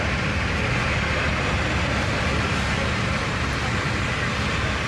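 Steady engine noise of a Boeing 737-800 taxiing in at idle power on its CFM56-7B turbofans, a constant rumble with a hiss on top.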